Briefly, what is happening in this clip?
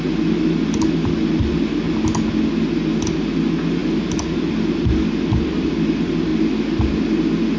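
Scattered clicks of a computer mouse and keyboard at irregular intervals, over a steady low hum in the room.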